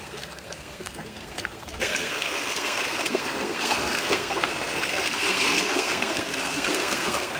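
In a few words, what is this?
water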